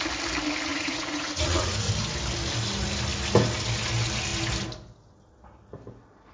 Preparing water for tea
Recording of ne filling a steel bowl in the kitchen.
Recorded using Rode fly mic connected to Samsung s9e.
filling, stove, sink, Tap, water, steel, Kitchen, bowl, running